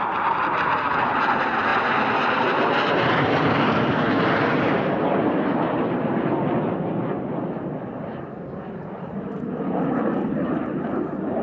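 Jet noise from BAE Hawk jet trainers' Adour turbofan engines as the jets fly past. It swells to its loudest about three and a half seconds in, fades, then rises again near the end as the next pass comes through.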